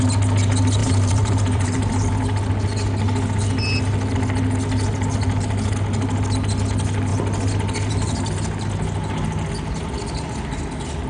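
Automatic single-side bottle labeling machine running: a steady motor hum under a fast, fine clatter from its conveyor, with a short high beep about three and a half seconds in.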